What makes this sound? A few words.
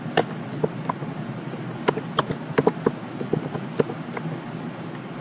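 computer keyboard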